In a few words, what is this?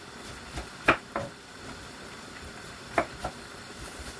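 kitchenware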